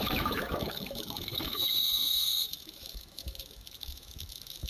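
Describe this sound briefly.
Scuba diver breathing underwater through a regulator.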